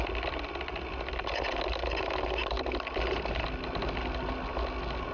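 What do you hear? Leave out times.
Wind rumble on an action camera's microphone with tyre and frame noise from a mountain bike riding a dry dirt singletrack.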